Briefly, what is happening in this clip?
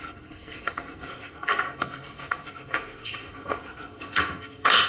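Siberian husky sniffing and panting as it noses at the pieces of a wooden puzzle feeder, with irregular clicks and knocks of wood.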